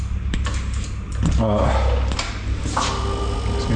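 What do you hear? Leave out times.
A few light clicks from a motorcycle's handlebar controls being handled, over a steady low hum.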